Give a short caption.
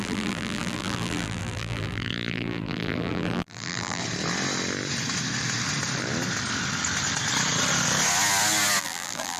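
Motocross sidecar outfits' 700cc two-stroke Zabel engines revving hard and rising and falling in pitch as they race past.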